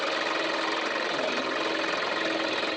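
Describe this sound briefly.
A machine motor running steadily, a constant hum with a dense hiss over it.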